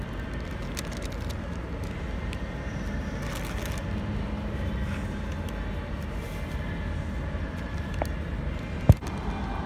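Steady background hum of a fast-food restaurant dining room, with a few small clicks and one sharp click or knock about eight and a half seconds in.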